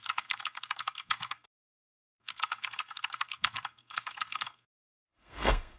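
Rapid computer-keyboard typing clicks in short runs, a second or two each, with a pause between them. Near the end comes a single short rush of noise that swells and fades.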